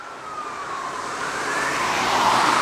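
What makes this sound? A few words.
siren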